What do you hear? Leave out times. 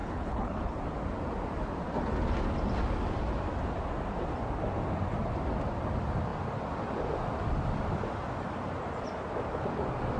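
Steady low rumble of highway traffic on an overhead bridge, swelling a few times as vehicles pass.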